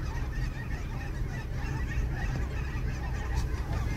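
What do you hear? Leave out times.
A large flock of Canada geese honking, many short calls overlapping without a break. A steady low rumble runs underneath.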